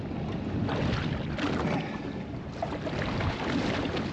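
Wind buffeting the microphone and water splashing against a boat's side, with irregular short knocks and gusts.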